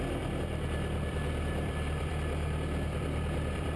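Massey Ferguson 590 tractor's four-cylinder diesel engine running at a steady, even pace while the tractor drives along, heard from inside the cab.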